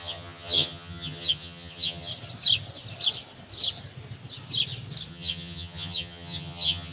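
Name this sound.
bird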